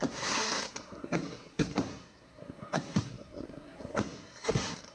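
Aerial fireworks going off in quick succession: about ten sharp, irregularly spaced bangs, with a stretch of hissing after the first one.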